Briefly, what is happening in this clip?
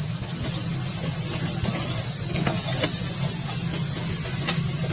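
Steady high-pitched insect chorus droning without a break, over a low steady hum.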